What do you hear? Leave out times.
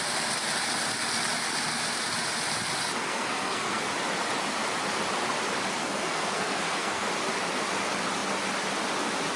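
Water tumbling over rocks in a man-made, rock-lined stream and cascade.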